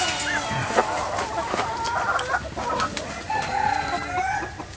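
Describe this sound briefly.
Chickens clucking, with a rooster crowing among them, a string of short varying calls through the whole stretch.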